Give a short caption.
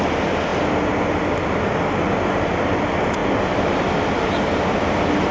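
Tanker ship moving into a canal lock.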